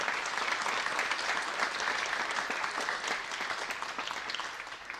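Audience applauding, a steady clatter of clapping hands that dies away near the end.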